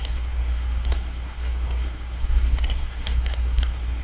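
Computer mouse clicking, a handful of scattered clicks, over a steady low hum.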